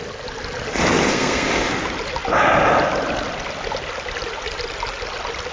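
Small snow-bound mountain stream trickling quietly over stones, with two brief louder swells of rushing, splashing water about one and three seconds in.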